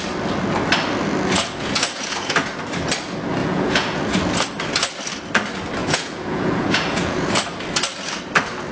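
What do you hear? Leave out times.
1926 automatic chain butt-welding machine running as it forms and welds chain links: a steady mechanical clatter and hum.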